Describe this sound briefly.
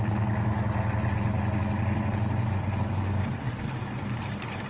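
V8 muscle car engine held at high revs during a smoky burnout, the note wobbling slightly.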